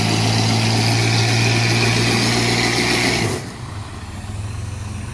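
Mitsubishi Pajero V6 engine held at steady high revs under load as it pulls a stuck truck out on a tow strap, then the revs drop off suddenly about three and a half seconds in and it runs on quieter.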